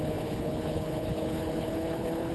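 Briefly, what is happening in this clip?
Motorcycle running at high speed, with heavy wind rush over the microphone and a steady engine whine that creeps up in pitch.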